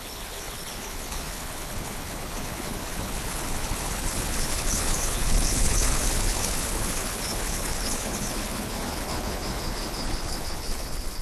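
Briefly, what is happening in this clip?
Outdoor nature ambience.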